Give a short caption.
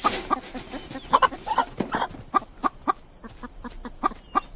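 Domestic chickens clucking in many short, repeated calls.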